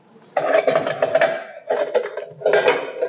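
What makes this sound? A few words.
kitchenware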